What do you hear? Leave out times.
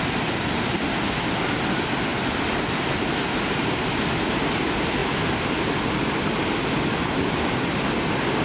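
Chagrin Falls in heavy, muddy high water: a loud, steady rush of water pouring over the ledge and crashing into the pool below, unchanging throughout.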